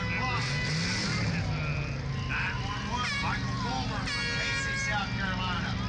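Demolition derby cars' engines running and revving, with a rise in pitch about half a second in. Over them come loud shouts and horn blasts from the crowd.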